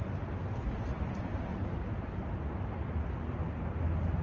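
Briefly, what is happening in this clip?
Wind buffeting an outdoor microphone.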